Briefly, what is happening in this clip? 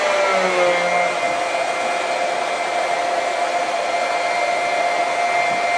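Small electric water transfer pump starting up and running with a steady whine while pumping liquid ballast through a hose into a tractor tire.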